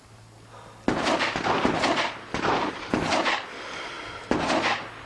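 Baikal MP-153 semi-automatic shotgun firing about six shots in quick succession, each followed by a ringing echo. The first five come within about two seconds, and the last follows after a pause of over a second.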